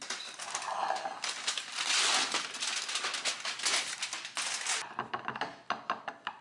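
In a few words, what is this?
clatter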